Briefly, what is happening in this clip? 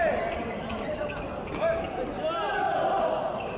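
Badminton play in a large hall: sharp racket hits on the shuttlecock and footfalls on the wooden court floor, under continual voices echoing around the hall.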